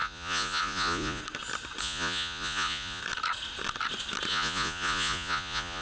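Irregular sharp clicks and cracks, about three a second, over a faint hiss.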